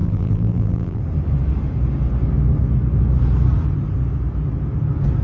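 Car engine running and road noise from inside a moving car: a steady low rumble.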